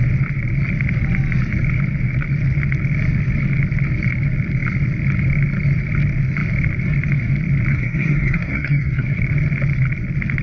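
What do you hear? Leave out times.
Steady wind rush and rumble on a camera moving fast along a gravel riverside towpath: a constant low drone under a high hiss, with a fine rattle throughout.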